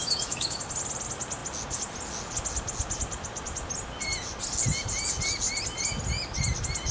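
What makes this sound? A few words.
insects and birds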